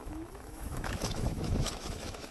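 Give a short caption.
E-bike riding over dry grass and brush off the trail: low rumble of tyres and wind on the microphone.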